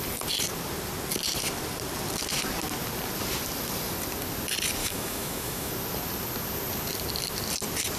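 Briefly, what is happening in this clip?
Knife cutting a red bell pepper into strips on a wooden log-slice board: irregular crisp cuts and sharp taps of the blade on the wood, separated by short pauses.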